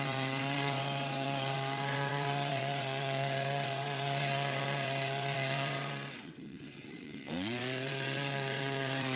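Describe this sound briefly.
Small gasoline engine of a wheeled, chainsaw-driven brush cutter running at high speed as its chain cuts dry grass and brush close to the ground.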